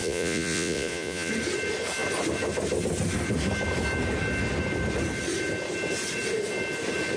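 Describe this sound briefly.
Freight train of tank cars rolling past close by: steady rumble and rapid clatter of steel wheels over the rail joints.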